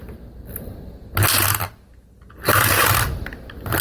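Plastic spin-art spinner whirring in three short bursts about a second and a quarter apart as it is spun again and again, the paint-covered card turning under a plastic fork.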